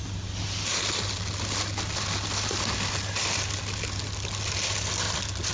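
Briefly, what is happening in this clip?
Plastic bags crinkling and rustling as a cat pushes and climbs through them on a cupboard shelf, in short bursts.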